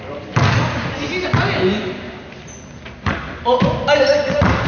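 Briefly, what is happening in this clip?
Players shouting and calling out vowels as they strike a ball back and forth, with repeated sharp ball hits and bounces on the gym floor and running footsteps, echoing in a large sports hall.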